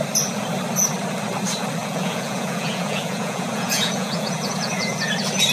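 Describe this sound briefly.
Cockatiel pecking and husking seeds from a millet spray: sharp little clicks with scattered short, high chirps, over a steady low hum.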